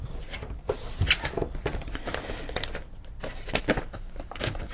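Clear plastic die packaging rustling and crinkling as it is handled, with scattered light clicks and taps from the thin metal cutting dies inside.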